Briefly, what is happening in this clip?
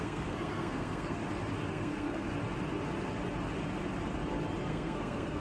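Steady, loud drone of machinery running in an underground hydroelectric powerhouse: an even rush with a constant low hum.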